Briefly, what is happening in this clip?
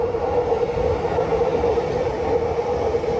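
Chuo Line rapid trains (orange-striped E233 series) running through the station without stopping.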